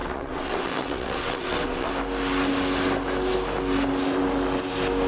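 Steady hum of airport ground machinery with a hiss over it, held on several steady low tones.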